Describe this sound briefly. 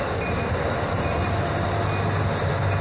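Amtrak Amfleet passenger coaches rolling slowly past, their wheels and trucks making a steady low rumble on the rails. Short, faint high-pitched squeals come and go throughout.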